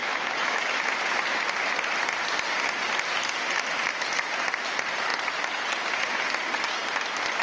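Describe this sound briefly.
A church congregation applauding: loud, steady clapping that goes on without a break.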